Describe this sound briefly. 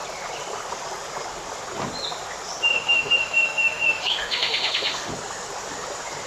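Steady sizzle of sausage, onion and mushrooms frying in oil in a grill pan, with a few soft knocks of the spatula.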